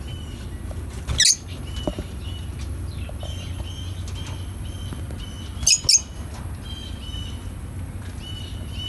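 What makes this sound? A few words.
lovebird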